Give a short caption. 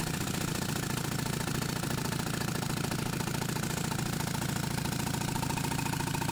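Pneumatic concrete breaker (jackhammer), powered by a tractor-driven air compressor, hammering steadily and rapidly into a concrete slab.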